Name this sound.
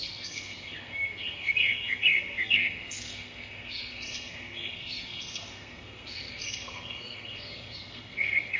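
birds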